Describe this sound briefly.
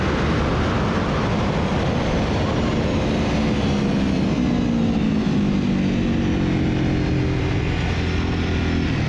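Sport motorcycle at speed on a race track, its engine revving up and down through corners and straights with heavy wind rush.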